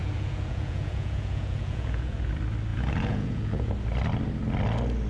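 Car engine idling roughly with a second spark plug disconnected, misfiring so the exhaust pulses at the tailpipe. A few short hissing rushes come about three to five seconds in.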